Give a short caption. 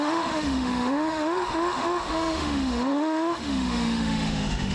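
Suzuki RF600 inline-four motorcycle engine powering an off-road buggy, revving up and falling back over and over as it is driven hard.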